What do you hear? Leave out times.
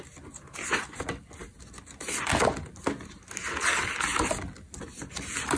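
Stiff card photo pages of a spiral-bound desk calendar being flipped and handled: scattered light taps and paper rustles.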